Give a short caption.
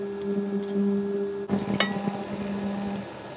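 Kitchen work sounds.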